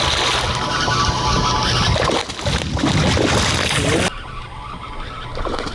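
Hooked largemouth bass thrashing and splashing at the water's surface while being reeled in, the splashing stopping suddenly about four seconds in.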